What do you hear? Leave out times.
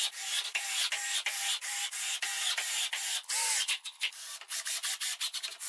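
Sanding a pine tabletop: first loud, scratchy rubbing strokes.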